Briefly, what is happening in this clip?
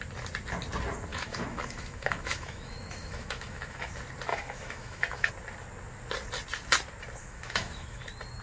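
Plastic wrappers and small toy packaging crinkling and rustling as they are handled and torn open, with scattered small clicks.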